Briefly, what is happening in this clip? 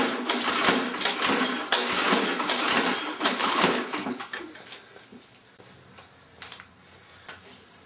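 Lawn mower engine being cranked over by its pull-start with the spark plug out, so it turns without firing, as for a compression test.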